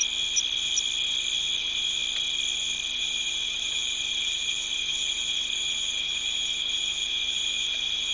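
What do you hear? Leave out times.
Crickets and other night insects calling in a steady, continuous chorus at several high pitches, the highest one pulsing rapidly.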